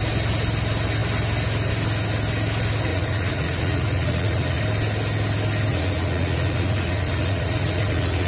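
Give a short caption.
Car engine idling steadily just after a cold start, heard up close in the open engine bay, with a steady high-pitched whine over the low engine hum.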